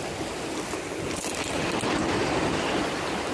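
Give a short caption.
Steady outdoor background hiss.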